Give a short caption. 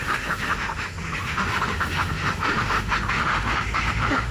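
A flock of ducks quacking continually, a rapid run of short, overlapping quacks.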